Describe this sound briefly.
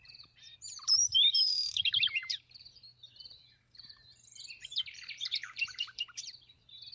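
Nightingale singing.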